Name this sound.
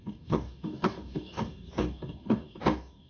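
plastic panel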